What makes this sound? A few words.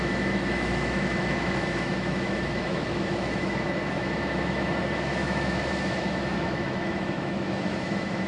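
jet engine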